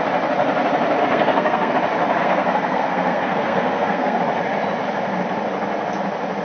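GWR King Class 4-6-0 steam locomotive No. 6024 King Edward I and its express train running away into the distance, a steady rumble that slowly fades as it draws off.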